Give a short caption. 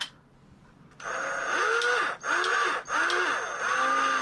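Cordless drill-driver run in several short trigger pulses, its motor whine rising and falling in pitch each time.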